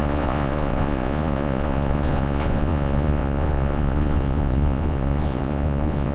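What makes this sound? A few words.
streetcar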